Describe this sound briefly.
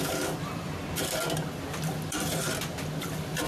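A steel ladle scrapes and clinks against the side of a stainless steel pot while stirring coconut milk to dissolve the sugar. There are several sharp clinks spread through, over a steady low hum.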